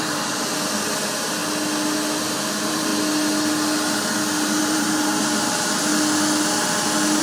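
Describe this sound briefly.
Boeing 777's twin jet engines at taxi idle: a steady whine with a strong hiss. It grows louder as the aircraft passes close.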